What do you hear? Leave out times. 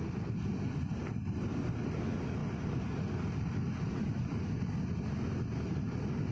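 Suzuki Gixxer motorcycle cruising steadily at about 60 km/h: a steady rush of wind over the microphone mixed with the engine and tyre noise.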